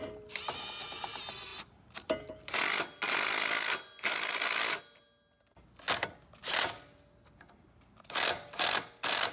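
Metal tool and parts noises as the torque converter's driven pulley goes back on: a ringing metallic clatter, two loud scraping bursts, then several short sharp clacks.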